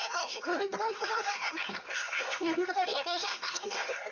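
A group of women and girls laughing together in quick, overlapping bursts.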